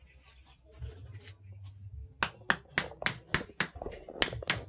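A wooden handle being driven onto a sword's hot tang: after a couple of quiet seconds, a run of about ten quick, sharp knocks, three or four a second.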